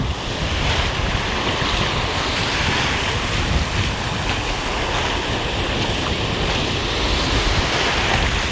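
Ocean surf breaking and foamy wash running over the sand, steady throughout, with wind noise rumbling on the microphone.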